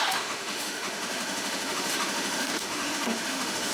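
Several short, sharp clicks as a quarter-inch jack plug is pushed into and pulled out of the Korg Pitchblack Mini tuner's input jack, testing the fit of the reseated, not-yet-soldered socket. A steady mechanical hum runs underneath.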